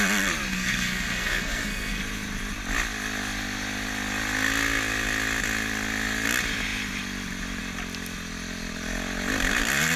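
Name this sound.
vehicle engine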